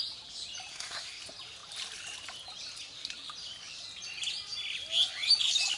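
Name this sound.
birds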